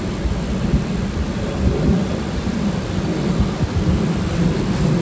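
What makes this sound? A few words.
outdoor ambience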